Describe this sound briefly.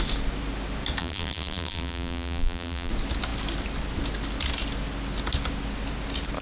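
Computer keyboard typing in short bursts of keystrokes with pauses between, over a low steady hum.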